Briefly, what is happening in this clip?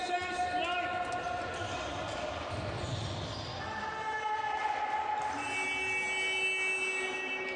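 Handball game in a large sports hall: the ball bouncing on the court, with players' shouts and calls echoing in the hall.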